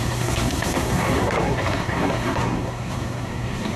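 Light taps and rustles of handling and movement, clustered in the first half, with one sharper tap about one and a half seconds in, over a steady low hum.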